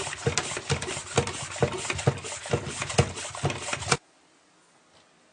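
Hand-pump pressure sprayer being pumped up to build pressure: an even rhythm of about two plunger strokes a second, each a low thump with an airy hiss. It cuts off suddenly about four seconds in, leaving faint room tone.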